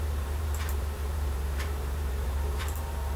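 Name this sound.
ticking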